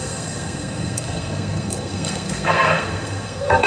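Roasted semolina poured into hot ghee in a pan: a soft rush of pouring grains about three seconds in, with metal clinks of a utensil against the pan, a sharp one at the start and a couple near the end, over a low steady hum.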